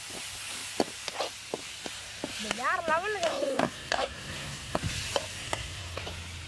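Chopped onions, tomatoes and peppers sizzling as they fry in a metal kadai over a wood fire, stirred with a steel ladle that scrapes and clinks against the pan again and again.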